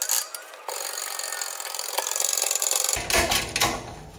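A shop press pressing a bearing into a Yamaha jet pump's aluminium housing. Metal parts click as the bearing and driver are set, a hiss builds over about two seconds, and a few sharp metallic knocks follow about three seconds in.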